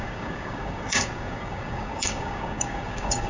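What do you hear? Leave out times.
Computer keyboard keys pressed one at a time.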